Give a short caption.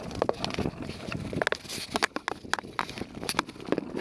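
Bicycle jolting along a gravel trail: irregular sharp knocks and rattles over a steady noise of tyres on gravel.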